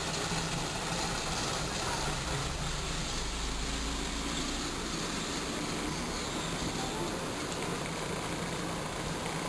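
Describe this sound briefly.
Road traffic noise.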